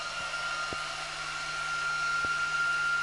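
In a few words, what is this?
cooling fan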